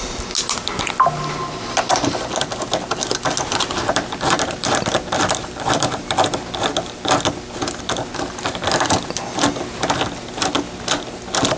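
Ratchet wrench with a socket on a hose-clamp screw, its pawl clicking in short irregular runs as the clamp is loosened.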